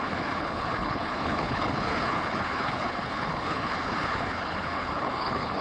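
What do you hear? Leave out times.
Car driving along a winding road, heard from inside the cabin.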